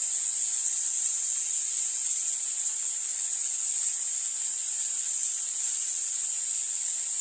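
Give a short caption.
A steady, high-pitched hiss that holds unchanged throughout, with no knocks or clicks.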